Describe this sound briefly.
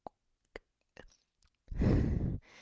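ASMR mouth sounds made right against a small clip-on microphone.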